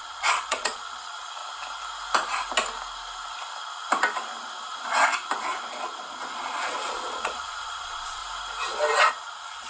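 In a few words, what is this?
spoon stirring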